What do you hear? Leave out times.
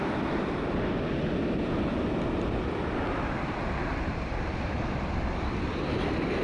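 Steady wind rumble on the microphone mixed with the wash of surf breaking on the beach.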